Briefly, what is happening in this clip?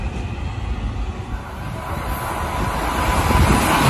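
Keikyu 1000 series electric train pulling into the station platform.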